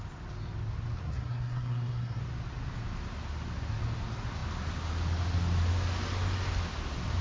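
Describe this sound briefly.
Street traffic.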